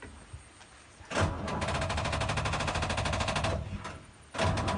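Starter motor of a 2012 Ashok Leyland tourist bus cranking its diesel engine in two tries, a rapid even rattle for about two seconds and then a shorter try near the end, without the engine catching. It is a cold start after months standing unused, and the owner takes the failure for a weak battery.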